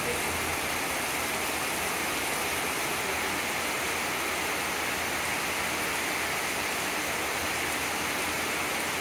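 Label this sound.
rain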